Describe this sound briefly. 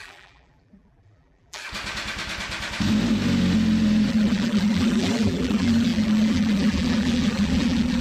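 MV Agusta Dragster 800 RR's 798 cc inline three-cylinder engine, breathing through a blued titanium triple-pipe exhaust, is started.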